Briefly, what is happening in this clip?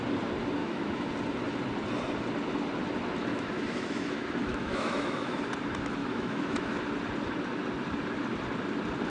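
Steady background noise with a faint low hum, even throughout; no distinct handling sounds stand out.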